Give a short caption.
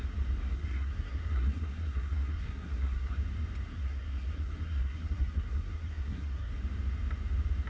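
Boeing 757 cockpit noise in flight: a steady low rumble of airflow and engines, with faint steady tones above it.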